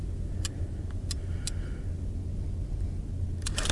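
A steady low rumble with a few faint ticks, then near the end a sudden loud rushing burst lasting under half a second as a fishing rod is swept back to set the hook on a bite.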